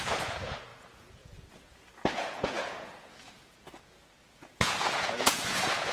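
Shotgun shots fired at clay targets, five in all, each with an echoing tail. The last three come close together, about a second or less apart.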